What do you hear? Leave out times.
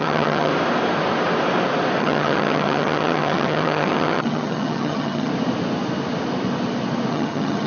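Steady rush of heavy rain and wind on a parked Cessna Citation Encore, heard from inside the cockpit.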